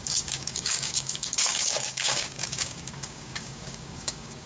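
Baseball trading cards being handled and shuffled through by hand: a quick run of rustles and card-on-card clicks over the first two and a half seconds, then a few soft ticks.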